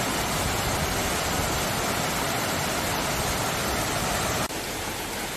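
Mountain stream water rushing and cascading over a granite rock slab, a steady even rush. About four and a half seconds in it cuts to a slightly quieter, softer rush of the same stream.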